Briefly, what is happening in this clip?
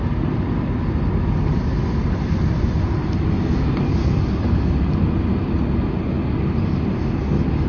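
Car driving, heard from inside the cabin: a steady low rumble of engine and tyres on the road.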